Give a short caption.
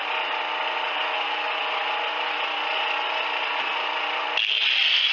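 Electric angle grinder running at speed with a steady whine, starting abruptly after a short silence.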